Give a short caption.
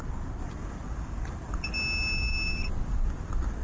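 A Minelab Pro-Find 35 pinpointer beeping at one high pitch, in short bursts and a longer pulsing run, as it picks up metal in the dug hole. A few sharp knocks of digging or handling.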